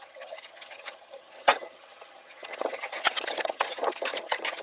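A police body-worn camera jostling as its wearer moves: gear and clothing rattle against it in irregular clicks and knocks. There is one sharp knock a little under two seconds in, then a quick, dense run of them through the second half.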